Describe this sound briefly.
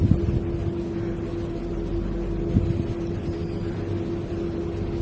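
Wooden spoon stirring rice in a nonstick frying pan, with soft scrapes and a few light knocks against the pan, over a steady low hum.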